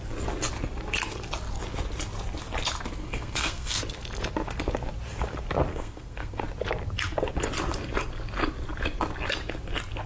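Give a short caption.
Close-miked eating sounds: biting and chewing a sticky rice dumpling (zongzi), with many short mouth clicks and smacks throughout, over a steady low hum.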